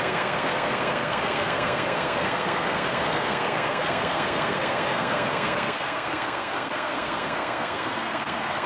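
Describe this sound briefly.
A forest creek running and splashing over rocks: a steady rush of water.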